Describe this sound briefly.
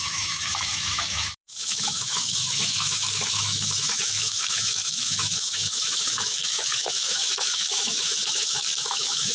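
Water running steadily from a tap and splashing.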